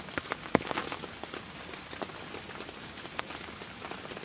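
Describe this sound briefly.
Steady rain falling, with scattered sharp taps and clicks standing out above the patter.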